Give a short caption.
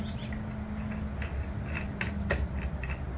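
Light squeaks and clicks as a wing nut is turned down by hand onto a lawn tractor engine's air filter cover, clamping the filter.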